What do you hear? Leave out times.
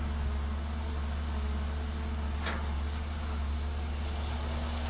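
Heavy-equipment diesel engines running steadily, chiefly a Cat 320GC hydraulic excavator working under load as it digs and swings to load a dump truck, with the engine note shifting slightly.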